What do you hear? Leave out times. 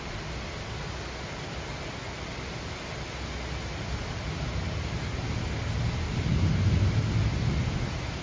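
Steady rain falling.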